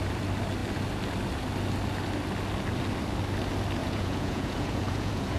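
Steady rush of water spilling over a low weir into a pond, an even, unbroken wash of sound with a low hum beneath it.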